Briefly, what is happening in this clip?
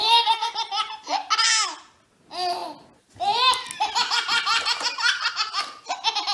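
A baby laughing hysterically.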